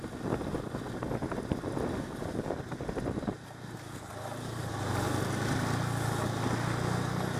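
Snowmobile engine running with wind buffeting the microphone and knocks from the bumpy track. About three and a half seconds in it eases off briefly, then picks up into a louder, steady drone.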